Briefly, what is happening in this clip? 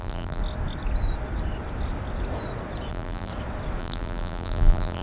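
Small birds chirping continuously over wind rumbling on the microphone.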